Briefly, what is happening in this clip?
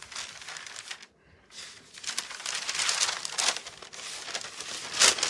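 Thin decoupage tissue paper crinkling and rustling as it is handled and pulled apart along a brush-wetted line.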